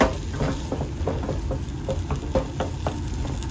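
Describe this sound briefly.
Mashed potatoes sizzling in a non-stick frying pan as a wooden spatula stirs and scrapes them, with sharp knocks of the spatula against the pan.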